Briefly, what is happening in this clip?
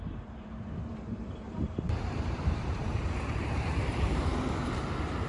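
Wind buffeting the microphone, a steady low rumble.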